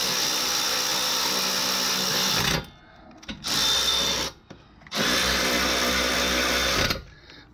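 Milwaukee cordless electric ratchet running in three spells, a long one, a short one and another long one, driving in the 14 mm caliper bracket bolts.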